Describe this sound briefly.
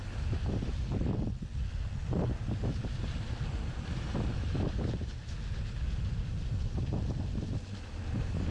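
Wind buffeting a GoPro Hero 9's microphone as a mountain bike rides a rough trail, with tyre rumble and repeated rattles and knocks from the bike over bumps.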